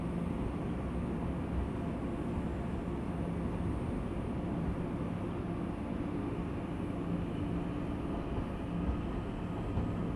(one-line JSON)
{"title": "富里村, Fuli Township - Near a small station", "date": "2014-09-07 14:32:00", "description": "Near a small station, Traffic Sound, Train arrival and departure, Very hot weather\nZoom H2n MS+ XY", "latitude": "23.18", "longitude": "121.25", "altitude": "227", "timezone": "Asia/Taipei"}